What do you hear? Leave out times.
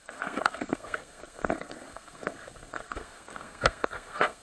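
Irregular clicks, knocks and rustling of a handheld camera being turned and gripped close to its microphone.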